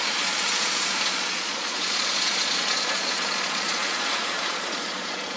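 Masala and paneer sizzling in a hot pan as water is poured in from the steel grinder jar: a steady hiss that swells in the middle and slowly dies down toward the end, over a faint low hum.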